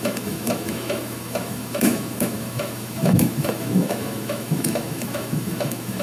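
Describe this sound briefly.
Lock pick and tension tool working the pins of a brass Castor Musqué CL lock cylinder held in a false set by its security pins: faint small clicks and scratches, with a few sharper clicks.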